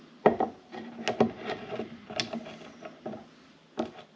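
Short pieces of metal hex bar stock set down on a plywood tabletop and knocked against each other: a string of sharp clacks and clicks, some in quick pairs.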